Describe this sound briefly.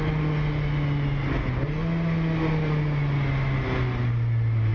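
Porsche 924 race car's four-cylinder engine heard from inside the cabin, pulling under load with its pitch climbing slowly, with several sudden drops in pitch through the lap.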